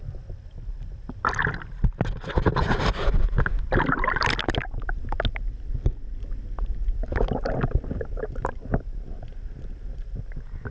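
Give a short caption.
Muffled water sound picked up by a camera held just below the surface.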